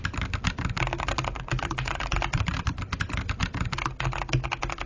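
Fast, steady typing on an AZIO Cascade 98 Slim low-profile mechanical keyboard with its stock Gateron low-profile switches: a dense run of keystroke clacks. Partway through, the sound switches from the board in stock form to the board after a tape mod on the PCB with polyfill in the bottom case.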